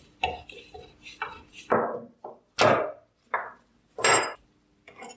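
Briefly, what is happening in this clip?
Hand tools working the screws and nuts of a rusty sheet-metal guillotine tray: irregular metallic clinks, knocks and light scraping of a screwdriver and wrench against steel.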